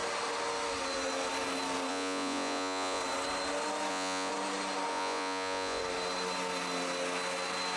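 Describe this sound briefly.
Dirt Devil Endura Max bagless upright vacuum running steadily while it is pushed over carpet: a loud motor and airflow rush with a thin high whine, its pitch wavering slightly with the strokes.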